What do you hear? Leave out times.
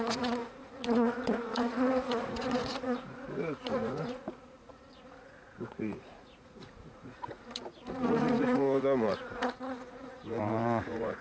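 Honeybees buzzing over an open hive: a steady hum, with single bees flying close past the microphone so that the buzz swells and bends in pitch as each one passes.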